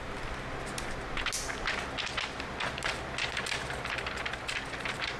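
Pages of a paper instruction booklet being turned quickly: a rapid run of paper crackles and rustles, densest through the middle. A faint steady hum lies under them.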